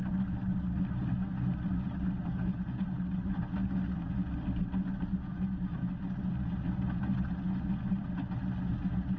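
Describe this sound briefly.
The 15-inch-gauge steam locomotive 'Northern Rock' running along the line, heard from its cab side: a loud, steady rumble with a strong low hum that does not change.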